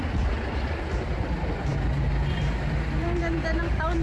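Town-street ambience: a steady low rumble of road traffic, with a low engine hum in the middle and a voice briefly near the end.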